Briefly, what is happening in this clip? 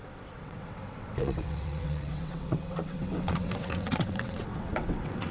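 Fishing rods and gear being loaded into a car, with clicks and knocks as they are set down.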